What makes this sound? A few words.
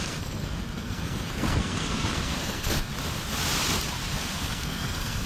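rustling grass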